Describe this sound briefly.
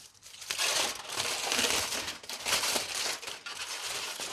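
Aluminium foil wrapped around a baked white oak round crinkling steadily as it is handled and pulled open.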